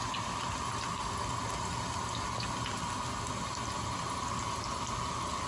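Breaded chicken croquettes deep-frying in hot oil in a frying pan: a steady bubbling sizzle with scattered small pops.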